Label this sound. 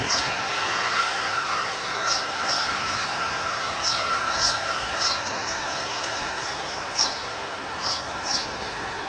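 bird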